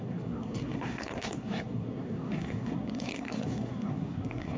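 Hands squeezing and poking foam slime packed with foam beads, giving crunchy, crackling noises. The crackles come loudest at about a second in and again a little past three seconds.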